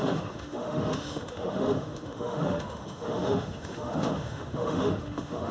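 GE Super Capacity top-load washer agitating a wash load: water and clothes sloshing in the tub, swelling about every three-quarters of a second as the agitator swings back and forth.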